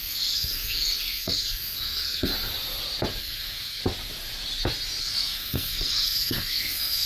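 Footsteps of someone walking at a steady pace, a sharp step roughly every 0.8 seconds, over a steady high-pitched chirring of insects that pulses in waves.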